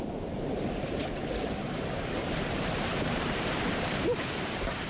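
Whitewater rapids rushing steadily, the churning water close to the microphone, with a short squeak about four seconds in.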